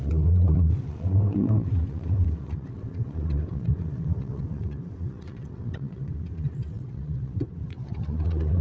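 Road and engine noise inside a moving car's cabin: a steady low rumble that swells about half a second in and again near the end.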